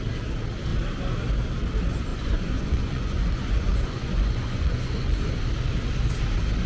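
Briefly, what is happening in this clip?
Busy outdoor city ambience: a steady low rumble with passers-by talking.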